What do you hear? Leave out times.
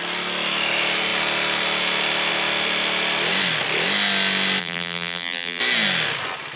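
KTM RC 390's single-cylinder engine revved after a coolant refill, to get the fresh coolant drawn through the radiator.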